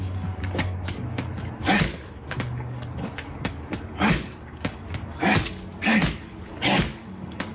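Boxing gloves hitting a water-filled 18-inch, 120 lb aqua punching bag: a string of heavy punches at uneven spacing, about six hard thuds with lighter taps between them.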